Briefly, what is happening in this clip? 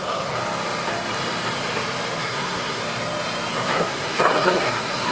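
Hitachi compact excavator running: a steady diesel engine and hydraulic sound while the boom and grapple work.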